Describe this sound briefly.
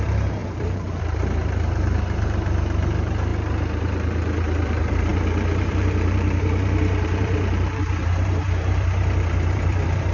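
Tractor diesel engine running steadily with a deep, even hum as the tractor drives along, its PTO out of gear.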